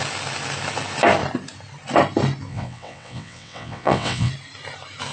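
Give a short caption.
A whole eggplant roasting on an open gas flame and being turned on the metal burner grate: faint burner hiss and a low hum, broken by several short taps and knocks.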